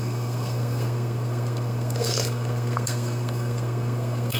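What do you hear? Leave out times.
Ice scooped from an iced drink being bitten and chewed, with scattered sharp crunches and clicks, about ten spread over the stretch, over a steady low hum.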